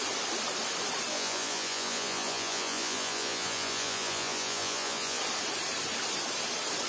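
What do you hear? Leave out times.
Waterfall rushing steadily.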